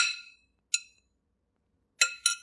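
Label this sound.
spoon and bowl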